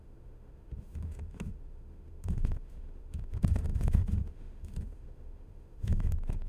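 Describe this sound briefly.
Computer keyboard typing in several short bursts of keystrokes, separated by pauses.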